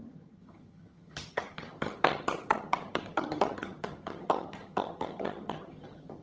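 A few people clapping hands, about five claps a second, starting about one and a half seconds in and stopping near the end.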